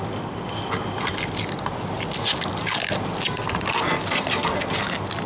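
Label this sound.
plastic film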